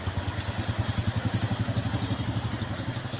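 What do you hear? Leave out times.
Motorcycle engine running close by as it rides through floodwater, with a loud pulsing exhaust.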